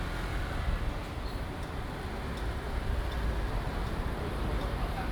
At the roadside, Sound from the Restaurant, Traffic Sound, Very hot weather